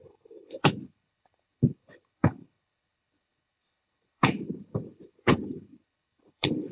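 Thuds and scuffs of a person doing burpees on a gym floor mat: hands and feet hitting the floor as he drops down and pushes back up. Several sharp thumps come in clusters, with a quiet gap of nearly two seconds around the middle.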